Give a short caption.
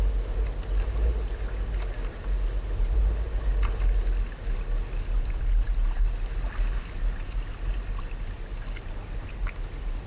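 Water splashing and slapping against the rotomolded polyethylene hull and outriggers of a Hobie Tandem Island sailing trimaran under way, with wind buffeting the microphone.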